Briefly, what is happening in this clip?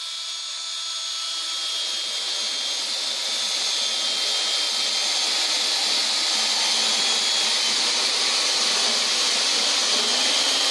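Cordless drill turning a Dry Magic blind-hole bit at 1,800 rpm, grinding dry into hard tile.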